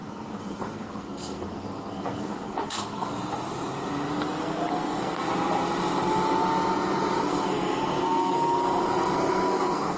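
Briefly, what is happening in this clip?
Diesel engines of a cable logging yarder and grapple machine running under load, revving up and down over and over as logs are hauled up the slope by cable, with a higher whine rising in pitch alongside. A few sharp clanks stand out above the engine noise.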